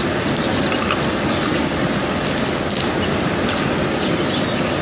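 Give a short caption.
Light clicks of pearls tapping against each other and the mussel's shell as they are picked out by hand.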